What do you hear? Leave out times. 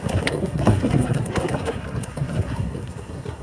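Bicycle rolling over wet, slushy, icy pavement: a steady low rumble of the tyres with irregular knocks and rattles as the frame and handlebars jolt over the rough surface.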